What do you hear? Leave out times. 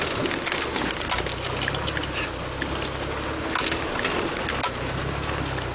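Land Rover Discovery's four-cylinder turbodiesel heard from inside the cab, running low and steady while crawling over a rutted track. Many irregular sharp knocks and rattles come from the body and loose gear as the vehicle lurches over the ruts.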